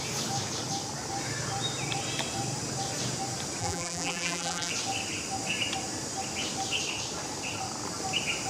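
Forest ambience: a steady high drone of insects, with an evenly repeated short note and bursts of bird chirps between about four and eight seconds in.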